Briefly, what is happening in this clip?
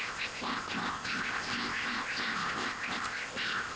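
Birds calling in a dense, chattering run, with a low hum underneath.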